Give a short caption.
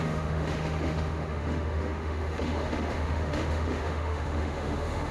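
Diesel multiple-unit passenger trains passing. First the wheels clatter over rail joints and points.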